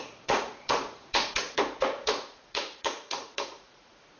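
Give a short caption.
Hands slapping the surface of a cornstarch-and-water mixture (a non-Newtonian fluid) in a basin.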